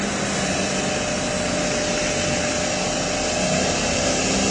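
Off-road 4x4's engine pulling under load as it climbs a muddy track, a steady drone that grows slightly louder toward the end.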